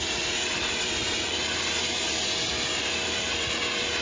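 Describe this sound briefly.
Greenworks electric pressure washer running with its foam cannon spraying snow foam onto a car: a steady motor-and-pump hum under a hiss of spray.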